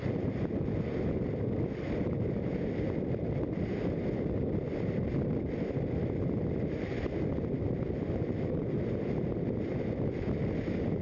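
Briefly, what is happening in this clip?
Steady wind noise on the microphone of a camera mounted on a KTM motorcycle moving at road speed, mixed with the motorcycle's riding noise. It holds level throughout, with no change.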